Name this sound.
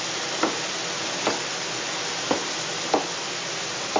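knife chopping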